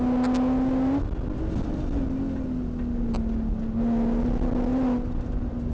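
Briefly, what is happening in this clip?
BMW E36's M54B30 straight-six engine at full throttle, heard from inside the cabin, very loud.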